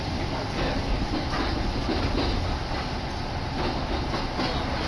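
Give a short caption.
Interior noise of a Kintetsu electric train pulling out of a station and running on, with wheels clicking over rail joints.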